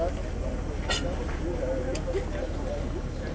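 Indistinct background chatter of people's voices, with a steady low hum underneath.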